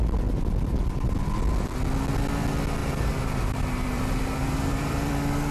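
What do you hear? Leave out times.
Gyrobee ultralight gyroplane's engine and propeller running in flight, heard from the open seat with a low rumble of wind on the microphone.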